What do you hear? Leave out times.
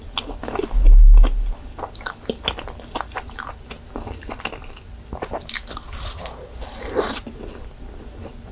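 A person biting into and chewing soft cream-filled pastry, with many small wet smacks and clicks.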